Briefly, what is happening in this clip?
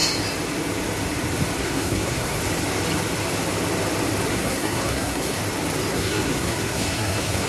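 Steady mechanical drone and rushing air of cattle shed ventilation fans running.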